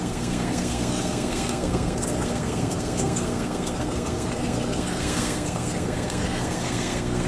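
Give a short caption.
Aquarium filter running: steady trickling and dripping of water over a constant electrical hum from the pump.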